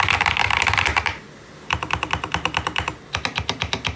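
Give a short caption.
Mechanical keyboard with lubed Akko CS Lavender Purple tactile switches in a tape-modded case filled with polyfill and foam, typed on fast: a dense, unbroken run of keystrokes.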